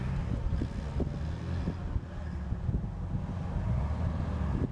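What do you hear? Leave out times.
Engines of off-road 4x4 trucks running under load as they crawl up a muddy bank, the engine note shifting as they climb, with a few sharp knocks.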